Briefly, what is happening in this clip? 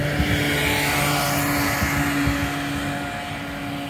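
An electric tram passing close by.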